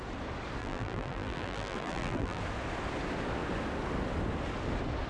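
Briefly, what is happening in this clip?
Whitewater rapids rushing and splashing close around a kayak running through them, with paddle strokes splashing in the water.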